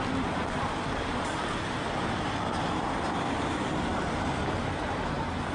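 City street ambience: a steady low rumble of road traffic.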